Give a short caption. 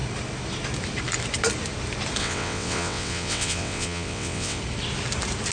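Scattered light clicks and taps as a Shiba Inu moves about on concrete, its claws and the metal clip of its leash knocking.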